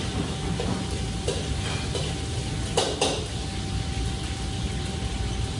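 Metal wok ladle clanking against a wok and pans over the steady roar of a commercial kitchen's extractor hood and burners. There are a few light clanks, and the loudest is a double clank about two and a half seconds in.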